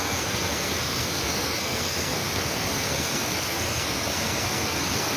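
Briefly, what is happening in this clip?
Waterfall water falling and splashing: a steady rushing roar.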